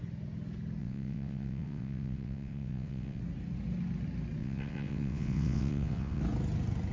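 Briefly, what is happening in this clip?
Market-yard traffic noise: vehicle engines running in a steady low rumble.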